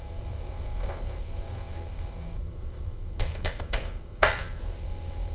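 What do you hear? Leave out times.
Loud steady electrical hum and buzz.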